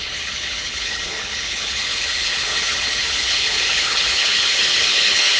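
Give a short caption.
Compressed air hissing steadily from an airline nozzle held to an air-con evaporator pipe, pressurising the capped-off evaporator for a soapy-water leak test.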